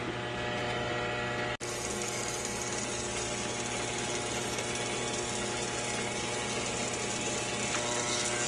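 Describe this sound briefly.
Electric woodworking planer (3-in-1 planer-thicknesser) running with a steady motor and cutterhead hum, described as having no vibration. It is planing a board in thicknessing mode, and a dense hiss of the knives cutting wood comes and goes in long stretches over the hum.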